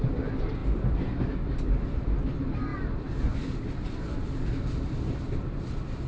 from Hsinchu Station to Zhubei Station, Sony PCM D50 + Soundman OKM II